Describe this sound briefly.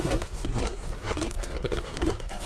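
Close-miked crunching of finely crushed ice being chewed: a dense, continuous run of crisp crackles and crunches without a break.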